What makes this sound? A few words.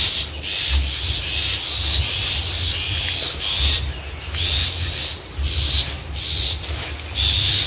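shrike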